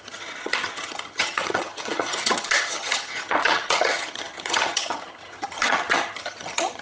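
Scissors snipping and packaging crinkling and rustling as a doll outfit is cut free of its box: irregular sharp snips and short rustles.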